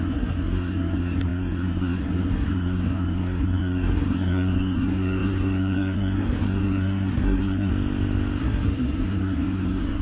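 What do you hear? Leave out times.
A motor or engine drone running steadily over a constant hiss.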